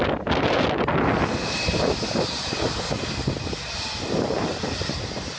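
Wind buffeting the microphone at first, then, about one and a half seconds in, the steady whine and rush of a JetBlue Airbus A320-family airliner's jet engines as it rolls slowly past, with a high, even whistle.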